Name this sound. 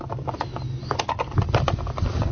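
craft knife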